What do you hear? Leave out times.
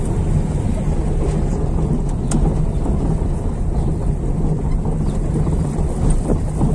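Car moving slowly over a paving-block street.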